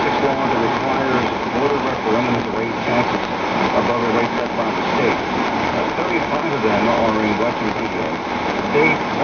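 Muffled AM radio talk playing through the car's speakers, heard inside the moving car over steady road noise.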